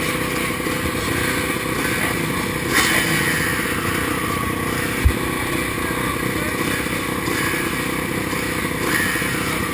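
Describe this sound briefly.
Several dirt bike engines idling together at a motocross starting gate, a steady mixed drone.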